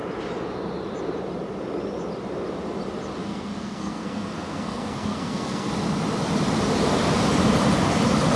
Via Gentile da Fabriano, Fano PU, Italia - Paesaggio sonoro con treno
La registrazione è stata realizzata con un registratore digitale Tascam DR-5 posizionato sopra il muro di cinta del centro storico di Fano davanti alla Rocca Malatestiana
Marche, Italia, May 2022